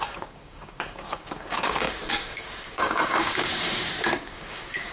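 Scattered clicks and taps of a plastic motorcycle chain guard being pushed into place on the swingarm, then a small hand ratchet clicking as it runs a mounting bolt in, about three seconds in.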